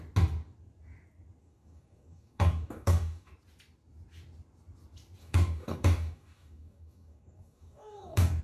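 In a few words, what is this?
basketball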